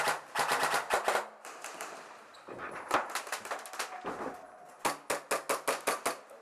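Airsoft guns firing quick strings of BB shots: two rapid strings near the start, scattered single shots in between, and another rapid string of about eight shots from about five seconds in.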